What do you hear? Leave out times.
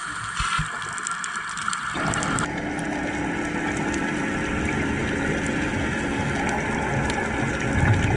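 Underwater ambience heard through a camera housing.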